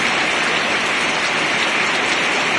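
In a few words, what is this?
rain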